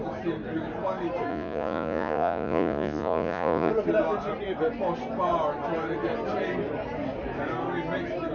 Dean Street, Soho, London, Royaume-Uni - French House
Inside a pub (French House), a guy is asking me some change to eat, Zoom H6